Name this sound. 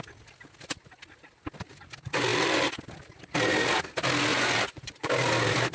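power tool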